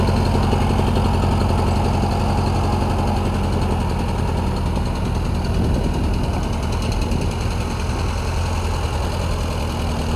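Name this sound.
tractor engine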